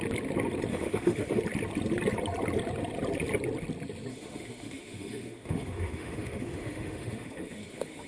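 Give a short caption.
Scuba diver's exhaled bubbles from the regulator, heard muffled and low underwater.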